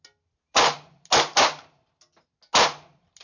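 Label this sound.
pistol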